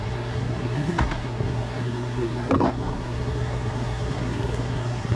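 Boat motor running with a steady low hum under wind and water noise, with a brief louder knock about two and a half seconds in.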